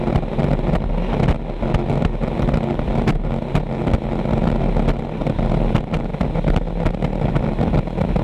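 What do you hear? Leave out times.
Vintage racing hydroplane's engine running steadily at speed, heard on board, mixed with rushing wind and water noise.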